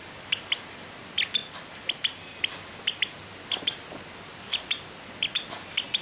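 Two-week-old lovebird chick peeping: short, high peeps, often in pairs, about two or three a second.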